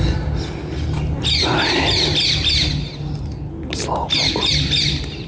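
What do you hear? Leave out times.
A bird calling in quick runs of short, falling chirps, three bursts of them.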